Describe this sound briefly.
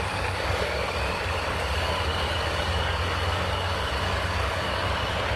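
Heavy diesel engine of a cabover semi truck idling steadily, hooked to the pulling sled and waiting to pull.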